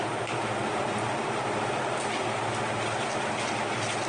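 Steady electric motor hum with an even hiss, with a few faint light clicks, about half a second in and again near the middle, as a jar lid is handled and set down.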